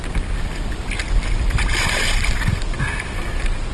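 Sea water sloshing and splashing against a kayak's hull, with a louder surge of splashing about two seconds in.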